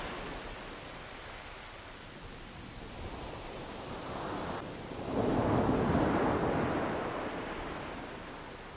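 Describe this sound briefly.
Mediterranean surf breaking and washing up a sandy beach. Each wave swells up and falls away.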